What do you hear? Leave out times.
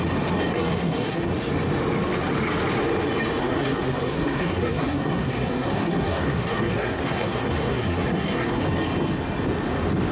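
Stainless-steel passenger cars rolling past close by, their wheels clicking over rail joints and squealing on and off against the rails.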